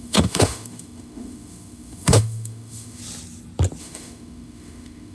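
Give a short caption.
A few scattered knocks and thumps.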